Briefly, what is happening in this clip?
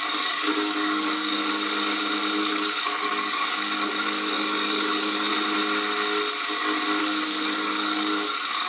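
Benchtop milling machine running.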